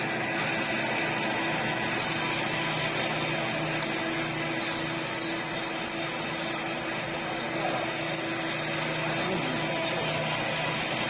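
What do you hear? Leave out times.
Metal lathe running with a steady machine hum of several constant tones, its carriage travelling along the freshly reground bed under a dial indicator check.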